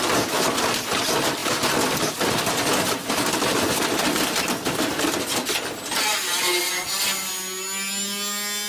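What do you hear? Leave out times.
Front-loading washing machine spinning violently off balance and shaking itself apart: a rapid, loud metallic clattering and banging of the drum against its torn casing.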